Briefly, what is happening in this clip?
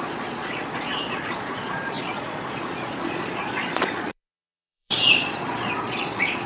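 Steady high-pitched insect chorus in the background.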